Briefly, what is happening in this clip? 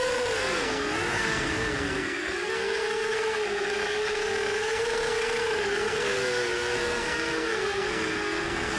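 Shen Drones Krieger FPV quadcopter's electric motors and propellers whining, heard through its onboard camera microphone. Several tones rise and fall together as the throttle changes.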